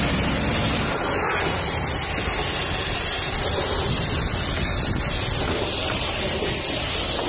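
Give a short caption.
Pressure washer spraying a jet of water onto the trailer's box panels: a steady hissing rush of water.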